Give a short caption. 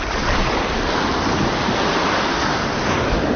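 Surf breaking and washing up the beach, swelling and falling away several times, with wind buffeting the microphone.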